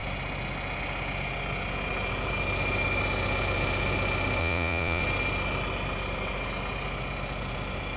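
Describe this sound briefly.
John Deere 4430 tractor's six-cylinder turbocharged diesel idling steadily, with a steady high whine over the engine note.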